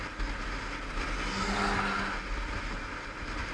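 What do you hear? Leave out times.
Yamaha TDM850 parallel-twin engine running on the move, under heavy wind rumble on the GoPro's microphone.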